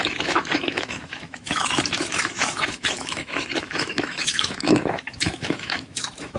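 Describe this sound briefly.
Close-miked biting and chewing of a smoked sausage: a dense, continuous run of wet crackles and crunches from the mouth.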